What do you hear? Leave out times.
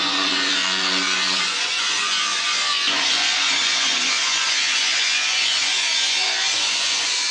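Cordless angle grinder with a cut-off wheel slicing through steel car-body sheet metal: a harsh hiss with a steady whine, in two long cuts. Each cut ends with the motor winding down.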